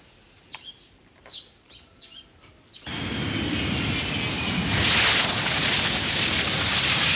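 Birds chirping softly. About two and a half seconds in, a sudden cut to a twin-engine jet airliner landing: loud, steady jet engine noise with a high whine that falls slightly in pitch.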